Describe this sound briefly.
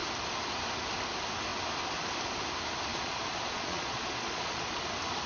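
Heavy rain pouring down onto pavement and a carport roof: a loud, steady hiss.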